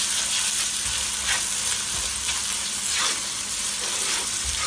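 Chopped onion, green chillies and garlic-ginger paste sizzling steadily in hot oil in a wok while a spatula stirs them, scraping the pan about once a second. The paste is being fried to cook off its raw smell.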